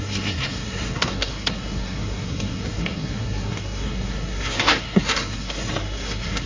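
Worn old film soundtrack: a steady hum and hiss with scattered clicks and crackles, and a short scratchy burst about five seconds in.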